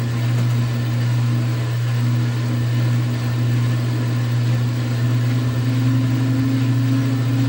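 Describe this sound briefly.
Direct-drive washing machine running with its drum spinning.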